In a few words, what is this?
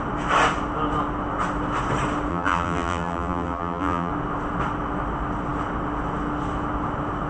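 machinery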